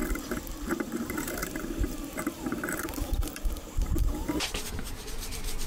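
Masking tape being peeled and torn off a polished steel hammer head, an irregular crackling with a few dull knocks from handling. About four and a half seconds in it gives way to a softer, steady rubbing of cloth on the head.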